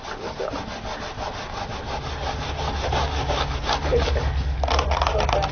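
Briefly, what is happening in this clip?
A paper towel being scrubbed hard over a painted wooden windowsill in quick, repeated back-and-forth strokes, rubbing off dried stains.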